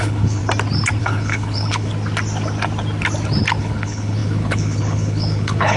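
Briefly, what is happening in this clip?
Outdoor ambience: a bird chirping over and over.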